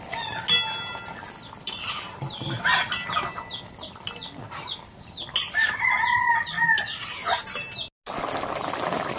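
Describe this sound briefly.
A long steel spatula clinks and scrapes against a metal wok of fish curry.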